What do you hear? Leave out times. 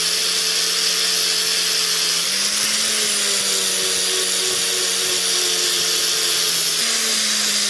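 Angle grinder with an abrasive disc running against the steel jaws and handles of rusty needle-nose pliers, a loud steady motor whine over a harsh hiss.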